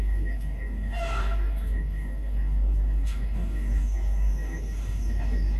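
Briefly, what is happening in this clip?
Talent 3 electric multiple unit standing at a station, heard from the driver's cab.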